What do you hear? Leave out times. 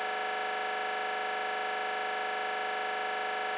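Building fire alarm sounding one continuous, unbroken tone, loud and steady in pitch: the signal to evacuate.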